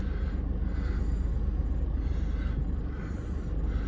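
Steady low engine rumble heard from inside a vehicle's cabin.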